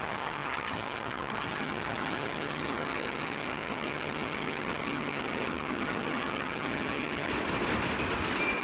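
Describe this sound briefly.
A 10.25 in gauge miniature railway train running, heard from an open coach: a steady rumble of wheels clattering over the rail joints, with faint high wheel squeals now and then.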